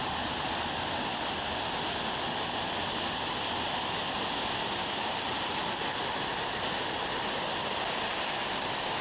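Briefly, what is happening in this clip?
Steady rush of water pouring down a waterfall.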